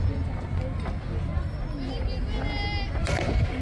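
A fast-pitch softball smacking into the catcher's mitt with one sharp pop near the end, the pitch called a ball. Faint voices and low wind rumble run underneath.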